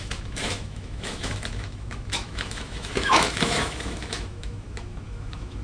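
Plastic bag crinkling and rustling as it is handled, in irregular crackles, busiest about halfway through.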